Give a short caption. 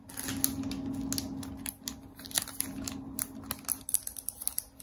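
Plastic sleeves around banknote bundles crinkling and clicking as they are handled, a quick irregular run of light crackles and taps.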